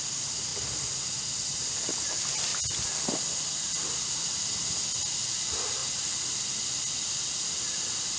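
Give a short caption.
A steady high-pitched hiss that never changes.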